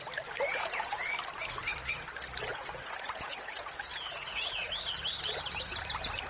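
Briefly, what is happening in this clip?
Small songbirds singing a fast, closely packed string of short high chirps and trills, phrase after phrase with little pause, over a steady sound of running water.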